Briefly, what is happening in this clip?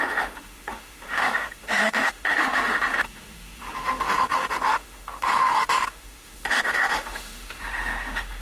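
Hand file strokes on the curved edge of a padauk guitar headstock with an ebony veneer.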